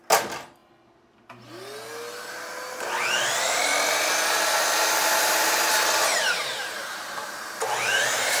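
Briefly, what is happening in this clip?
A sharp knock.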